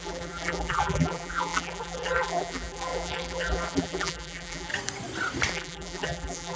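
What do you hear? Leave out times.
Chickens clucking: many short calls scattered throughout.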